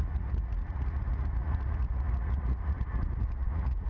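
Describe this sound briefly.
Ford F-150 pickup truck driving along a paved road, heard from inside the cab: a steady low engine and tyre drone with road noise.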